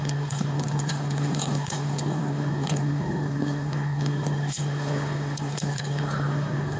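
Hard plastic housing of a Linksys RE6700 Wi-Fi range extender clicking and tapping as it is handled and worked at by hand: several scattered sharp clicks, the loudest about one and a half and four and a half seconds in, over a steady low hum.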